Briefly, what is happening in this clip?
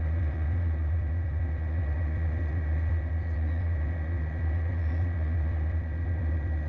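Cabin noise of a Boeing 737-800 in its climb, heard from a window seat over the wing: a steady low rumble from the CFM56-7B engines and airflow, with a steady high whine from the engine fans on top.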